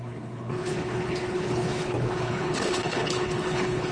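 Power AirFryer XL running mid-cycle at 350 degrees: its fan makes a steady airy noise with a low hum, coming in under a second in. A few light clicks sound about two and three seconds in.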